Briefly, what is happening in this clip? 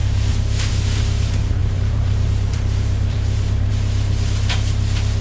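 An engine idling steadily, a low even drone, with a few soft rustles of straw being shifted on top.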